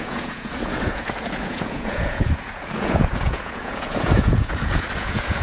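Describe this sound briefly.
Mountain bike running down a wet, rough trail: steady tyre and drivetrain rattle with wind rushing over the microphone.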